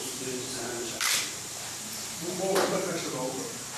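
A man speaking in a small room, with two sharp clicks cutting across the talk, one a little over a second in and a weaker one about a second and a half later.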